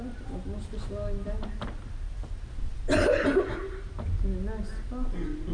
Norton, Malton, UK - Long mat bowls ... Norton rink ...
Long mat bowls ... voices ... heating ... Olympus LS 14 integral mics ...
24 January 2017, ~13:00